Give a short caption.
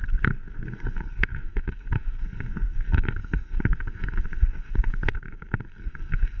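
Mountain bike ridden over rough dirt singletrack: a constant rattle and clatter of knocks from the bike and the camera mount on the bumps, over a low rumble of tyres on the trail.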